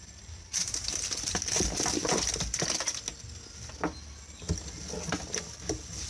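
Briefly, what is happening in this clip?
Wet collapsible shrimp-trap netting being handled and shaken out over a styrofoam box: irregular knocks, clicks and rustles.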